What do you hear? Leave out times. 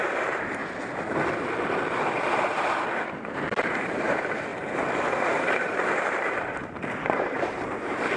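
Skis scraping and carving on firm, hard-packed snow, swelling and easing with each turn, mixed with wind rushing over a helmet-mounted microphone.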